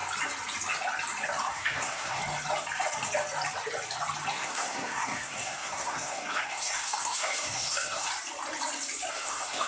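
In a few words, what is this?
pouring water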